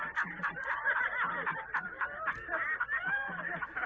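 A man laughing wildly in rapid bursts, about five a second, that break into higher, wavering whoops, in a low-fidelity recording.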